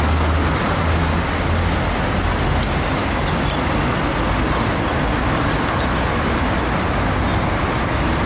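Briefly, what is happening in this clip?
Outdoor street ambience: a steady low rumble of traffic.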